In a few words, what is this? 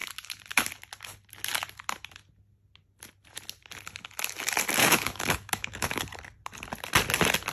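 foil wrapping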